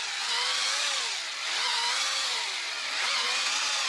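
Handheld electric drill running a spiral mixing paddle through a bucket of thick, crystallising honey, its motor pitch wavering up and down as it is worked through the honey.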